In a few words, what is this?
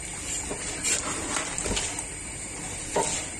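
kitchen handling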